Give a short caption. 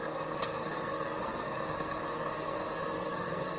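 Caterpillar 335 excavator's diesel engine running steadily.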